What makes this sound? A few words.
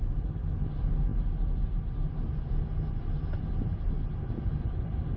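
car interior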